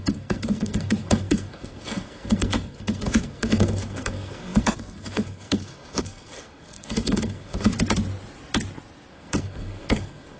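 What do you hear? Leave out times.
Typing on a laptop keyboard: quick, irregular runs of keystrokes with short pauses between them as commands are entered into a terminal.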